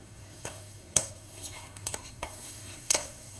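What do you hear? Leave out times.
Ground spice powder poured and tapped out of a mixer-grinder jar into a glass bowl: a faint pouring hiss with about half a dozen sharp clicks and taps of the jar against the bowl.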